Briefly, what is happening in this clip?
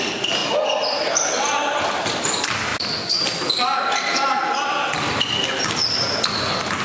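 Live sound of an indoor basketball game: a basketball bouncing on the gym floor, sneakers squeaking in short high chirps, and players' voices calling out.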